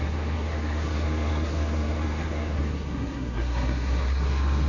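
Ursus C-360 tractor's four-cylinder diesel engine running hard, hauling a trailer loaded with logs through snow. It is a loud, steady drone, and its pitch sags about three seconds in.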